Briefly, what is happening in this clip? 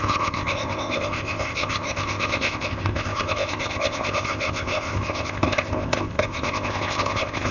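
Wire whisk beating gram flour into yogurt in a bowl: a quick, continuous scraping and rasping.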